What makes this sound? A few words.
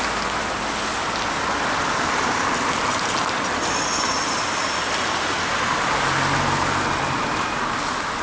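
traffic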